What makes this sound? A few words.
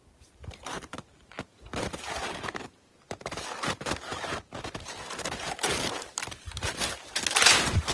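footsteps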